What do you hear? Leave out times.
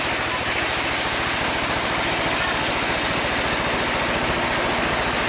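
Sawmill saw running steadily as mahogany logs are pushed through it by hand, a loud unbroken mechanical noise.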